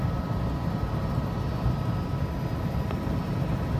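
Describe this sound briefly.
Helicopter in flight heard from on board: a steady, loud rotor and engine drone with a thin high whine held over it.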